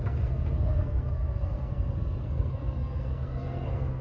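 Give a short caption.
Electric commuter train running, heard from the driver's cab: a steady rumble of wheels on rail with a few sharp clacks over the rails.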